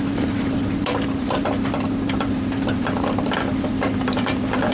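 Metal clicks and knocks as a small 6.5 hp engine is lowered and shifted onto a log splitter's steel mounting plate: one sharp knock about a second in, then a scattered run of lighter ticks, over a steady low hum.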